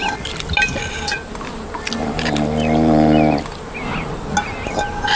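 A man snoring: one long, steady snore about two seconds in, lasting just over a second.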